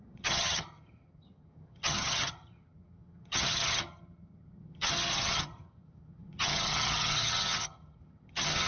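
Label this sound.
impact wrench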